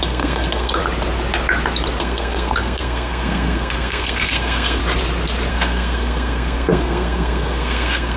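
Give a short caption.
Low, steady hum of room tone with scattered light clicks and ticks from squeezing a hot sauce bottle over a glass bowl and setting it down.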